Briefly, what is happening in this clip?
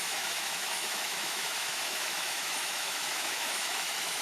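River water rushing steadily, a loud unbroken noise with no change in level.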